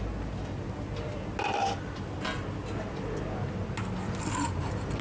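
Glass pot lid lifted off a steel cooking pot, with one short clink about one and a half seconds in, followed by a few faint ticks and scrapes of a silicone spatula in the cooked rice.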